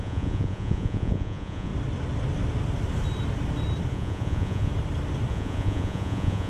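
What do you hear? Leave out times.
Steady low rumble of idling diesel truck engines at a fuel island.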